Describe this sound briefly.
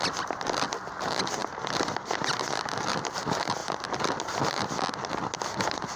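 Flip-flop footsteps slapping on concrete at a walking pace, mixed with a dense crackle of handling and rubbing noise on the phone's microphone.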